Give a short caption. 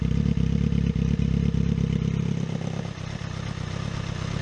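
Sport motorcycle engine running through an aftermarket exhaust with a cut-out valve: high revs fall away to a steady idle.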